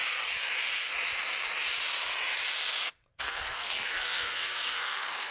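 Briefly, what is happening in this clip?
Cordless power driver running in long stretches, driving screws into a wooden window frame.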